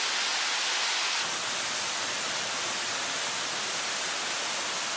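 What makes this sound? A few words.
waterfall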